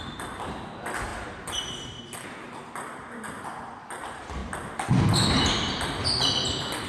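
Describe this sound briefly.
Table tennis ball in rallies: quick sharp pings as it is struck by the bats and bounces on the table, in runs with short pauses between points, over a hum of voices in a large hall.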